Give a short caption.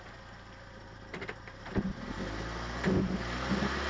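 Willys flat-fender jeep engine running at low speed over rough ground, its pitch stepping up and down several times with the throttle, with sharp knocks and rattles as the jeep jolts.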